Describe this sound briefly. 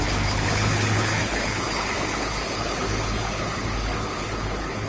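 Diesel engines of a Class 170 Turbostar multiple unit running with a steady low drone.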